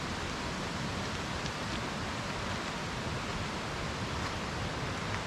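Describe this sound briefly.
Mountain stream rushing steadily: an even, unbroken hiss of flowing water.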